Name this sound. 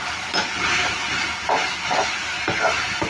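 frying pan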